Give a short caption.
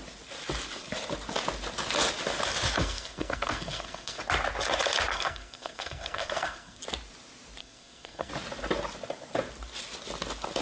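Foil-wrapped Panini Prizm Draft Picks trading card packs crinkling as hands pull them from the box and shuffle them, in an irregular run of short crackly rustles.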